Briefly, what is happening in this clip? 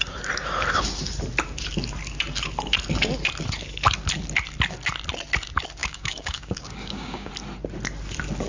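Close-miked mouth sounds of biting and gnawing on a giant unicorn gummy candy, a run of irregular wet clicks and sticky smacks as teeth and tongue work at the hard, rubbery gummy.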